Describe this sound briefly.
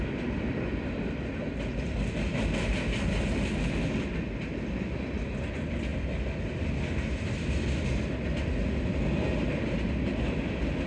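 Norfolk Southern freight train's cars, covered hoppers and a gondola, rolling past at steady speed: a loud, continuous noise of steel wheels running on the rails.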